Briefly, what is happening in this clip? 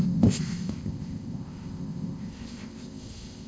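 Hands handling a smartphone with a glass screen protector and a razor-blade tool on a table: faint taps and rubbing.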